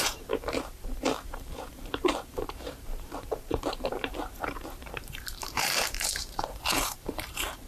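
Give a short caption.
Close-miked biting and chewing of a crisp croffle (croissant-dough waffle): a steady run of small crackling crunches.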